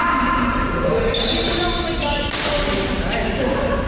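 Badminton being played: a single sharp crack of a racket striking a shuttlecock about two and a half seconds in, after a voice calls out loudly at the start.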